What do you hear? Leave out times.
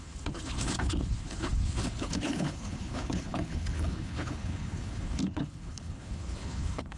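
Handling sounds of a snook being cleaned and washed.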